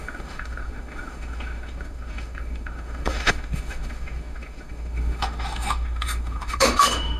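Brewed coffee dripping from pour-over paper filters into glass servers as the coffee beds drain. A few light clicks sound, one about three and a half seconds in and one near the end.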